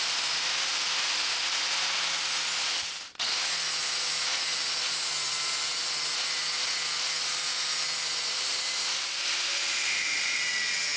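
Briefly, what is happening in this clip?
Angle grinder with a thin disc cutting sheet metal: a steady motor whine under the hiss of the disc biting the metal.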